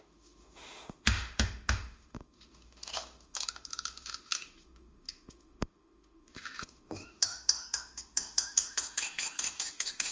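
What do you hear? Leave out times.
A whisk beating egg in a stainless steel bowl.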